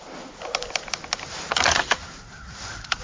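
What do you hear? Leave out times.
Clicks, taps and rattles of a camera mounted on a camouflage shotgun as the gun is carried, with footsteps in dry grass.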